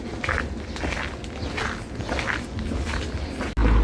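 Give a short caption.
Footsteps crunching on a gravel path at an easy walking pace.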